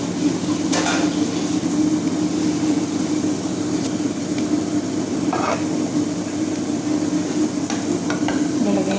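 Chopped onions sizzling as they sauté in a nonstick pot, with a wooden spoon stirring and knocking against the pot a few times, and several clinks near the end. A steady low hum runs underneath.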